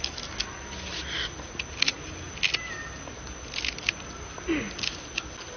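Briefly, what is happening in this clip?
Fresh green leaves and stems snapping and tearing by hand and being cut with a knife into a hollowed squash bowl: a quick, irregular run of crisp clicks and snaps.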